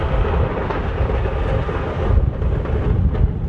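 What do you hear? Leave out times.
Ford F-250 plow truck pushing heavy wet snow: the engine running while the plow blade shoves and scrapes the snow along the pavement.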